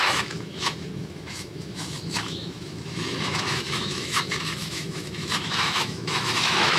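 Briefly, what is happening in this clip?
Soaked, soap-lathered sponges squeezed and wrung by hand in sudsy water.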